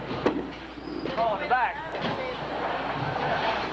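Bowling alley din: the steady rumble of bowling balls rolling down the lanes, with a sharp knock about half a second in.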